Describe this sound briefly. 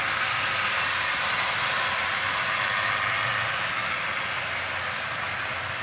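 00 gauge model steam locomotives of the Bulleid Pacific class running along the track, their electric motors whirring and their wheels rattling over the rails in a steady run.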